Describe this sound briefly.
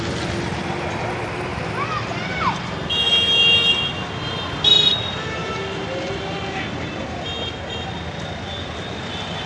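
Busy city street traffic with engines running and repeated vehicle horn honks: several short toots.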